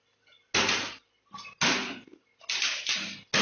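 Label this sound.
impacts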